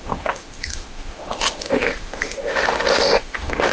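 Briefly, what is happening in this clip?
Close-miked biting and chewing of fresh strawberries coated in chocolate whipped cream: a dense run of wet mouth clicks and squelches, with a few louder bites.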